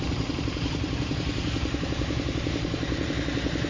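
Concrete vibrators running steadily: external plate vibrators clamped to the steel girder formwork and a needle vibrator, giving a continuous mechanical hum with a fast rattle. They are compacting freshly poured concrete so that it settles without honeycombing.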